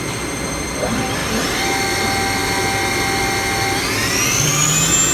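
Haas VF-4 CNC vertical mill spindle running with a steady whine that steps up in pitch about one and a half seconds in. From about three and a half seconds in it climbs to a higher, louder, steady whine as the spindle speeds up.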